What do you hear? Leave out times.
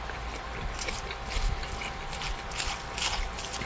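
A person chewing a mouthful of spinach salad close to the microphone: irregular short, sharp mouth clicks and smacks.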